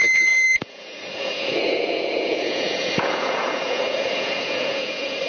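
A steady high-pitched beep tone cuts off under half a second in. It is followed by the steady rush of jet fighter cockpit noise, engine and airflow, which builds over the next second or two and then holds.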